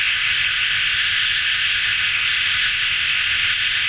中路坑, 埔里鎮 Puli Township - In the bamboo forest
Cicada sounds, In the bamboo forest, Dogs barking
Zoom H2n MS+XY
Puli Township, 機車道, 16 May 2016, 17:43